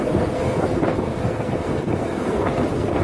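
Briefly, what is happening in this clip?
A Piantoni Super Montecarlo mahogany runabout's engine running steadily at speed, with wind on the microphone and the hull rushing through the water.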